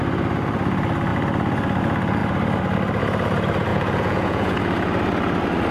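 Hand tractor's single-cylinder engine running steadily with a rapid, even firing beat as it pulls a pagulong soil-crushing roller through tilled soil.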